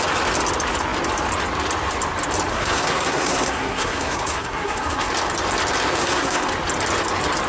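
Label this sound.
toy motor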